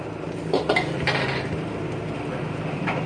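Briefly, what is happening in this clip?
Stir-frying in a large steel wok: a metal ladle scrapes and clanks against the pan every so often, with a few louder knocks, over a steady low hum underneath.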